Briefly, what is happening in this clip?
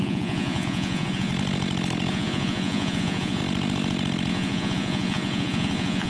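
Stihl MS 462 C-M chainsaw cutting at full throttle, its pitch dipping and recovering under load.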